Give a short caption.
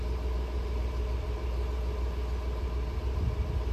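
An engine idling steadily: a constant low rumble with an even hum over it that does not change.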